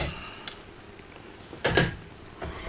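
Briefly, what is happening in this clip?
Light, irregular metal clicks and rattles of small hardware being taken off a steel keybed plate: screws and brass brackets coming loose and being handled.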